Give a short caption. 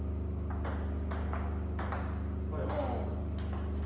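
Table tennis rally.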